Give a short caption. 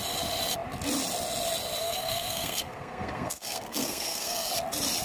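Wood lathe spinning a bowl blank of sonokeling and petai jawa wood while a hand-held turning chisel cuts its outside, giving a continuous scraping hiss over the lathe's steady hum. The hiss breaks off briefly a few times as the tool lifts off the wood.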